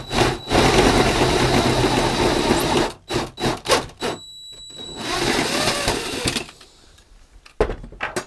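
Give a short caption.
Cordless drill with a step drill bit boring out the switch hole in a metal lamp shade to a larger size. The motor comes in short trigger bursts.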